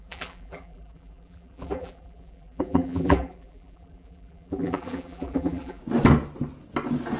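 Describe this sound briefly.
Metal slingshot frame and its bolt being handled and fitted back together: irregular clinks, taps and knocks of metal parts, with handling noise between them, as a superglued bolt is put back in place.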